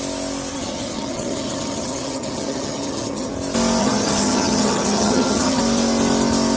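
Air spray gun hissing steadily as it sprays paint, over the steady hum of a running air compressor. Both get louder and fuller from about three and a half seconds in.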